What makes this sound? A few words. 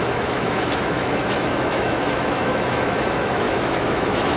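train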